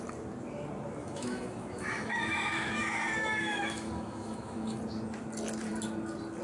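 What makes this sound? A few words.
rooster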